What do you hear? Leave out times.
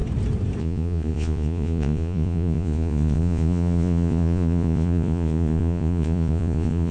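Loud, steady low rumble of wind buffeting the microphone, mixed with the jet engines of an arriving Airbus A330-300 airliner.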